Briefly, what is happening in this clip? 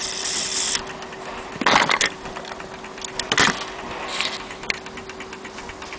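Old brass clock movements and loose clock parts clinking and knocking against each other and the table as they are handled, in scattered single hits.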